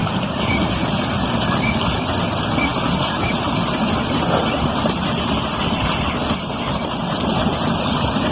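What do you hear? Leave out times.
Steady rushing of running water, continuous and even throughout.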